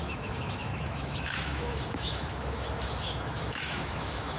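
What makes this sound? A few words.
outdoor ambience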